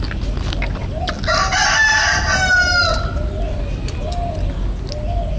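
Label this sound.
chicken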